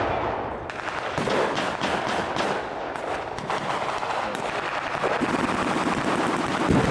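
Blank-firing rifles and machine guns in a WWII reenactment battle: a dense, continuous run of overlapping shots, with a deeper bang near the end.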